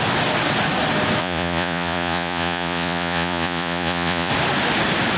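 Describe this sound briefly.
A river in monsoon flood rushing over a low causeway: a steady, even rush of fast, churning water.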